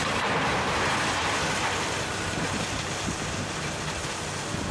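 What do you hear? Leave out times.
A section of building wall breaking and crashing down as a Komatsu excavator pulls it over.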